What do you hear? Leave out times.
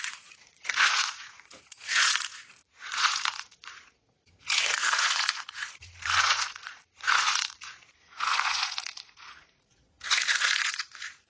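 Crumbly, crunchy filling being crushed by hand inside soft silicone cupcake moulds.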